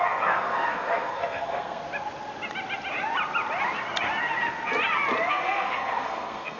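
A coyote pack howling and yipping together, many high wavering voices overlapping in a chorus that thins and fades near the end.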